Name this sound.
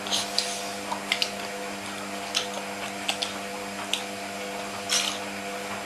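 sippy cup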